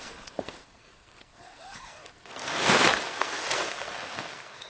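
Nylon tent fabric rustling, then a loud swish and flap about three seconds in as the tent's rainfly is swung up over the tent, trailing off into more rustling of the fly.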